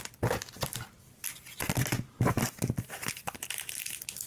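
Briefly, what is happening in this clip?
Trading cards and foil card-pack wrappers being handled: a run of short snaps and clicks.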